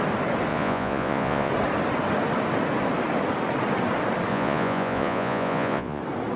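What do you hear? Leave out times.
River rapids rushing over rocks: a loud, steady roar of water.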